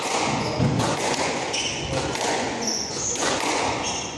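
Squash rally: the rubber ball struck by rackets and smacking off the court walls in repeated sharp knocks, with shoes squeaking briefly on the hardwood floor.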